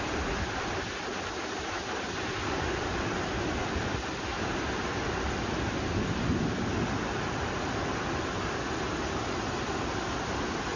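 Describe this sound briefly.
Extremely heavy monsoon rain pouring down: a dense, steady hiss of rainfall that does not let up.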